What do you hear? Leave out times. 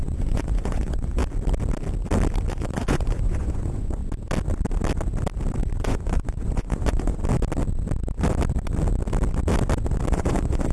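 Strong storm wind buffeting the camera's microphone: a loud, continuous low rumble broken by frequent sharp crackles as gusts hit.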